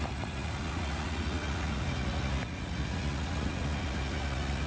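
All-terrain vehicle engine running steadily with a low, even rumble.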